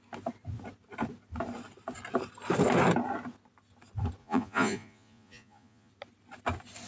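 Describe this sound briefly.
Scattered small taps, rubs and rustles from a baby moving and handling things right against the phone.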